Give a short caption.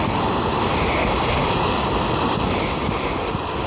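Air hissing steadily out of the pressed-open push valve of an Intex Explorer K2 inflatable kayak's floor chamber as the chamber is squashed flat under a person's weight.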